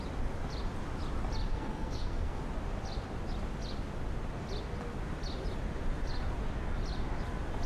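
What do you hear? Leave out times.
Steady low rumble of a Boeing 777-300ER's GE90 jet engines as the airliner rolls out on the runway after landing.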